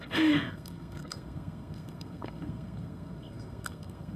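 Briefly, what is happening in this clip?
White Pomeranian puppy chewing and biting a soft cooked meat patty held out by hand.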